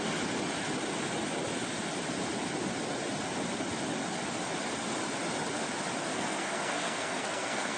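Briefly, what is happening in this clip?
Ocean surf rushing steadily, a continuous wash with no separate wave breaks standing out.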